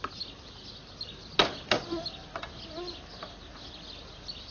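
Two sharp hammer blows, about a third of a second apart, on a nail in a wooden swing crossbeam, with a few lighter taps around them. High chirping goes on in the background.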